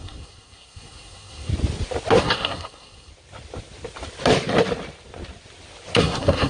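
Three heavy blows about two seconds apart: a long-handled hammer smashing down into a cardboard box, each strike a sharp thud with a brief crunch of cardboard after it.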